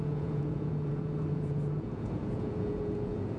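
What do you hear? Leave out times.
Airbus A320 cabin noise on the descent: a steady roar of the engines and rushing air.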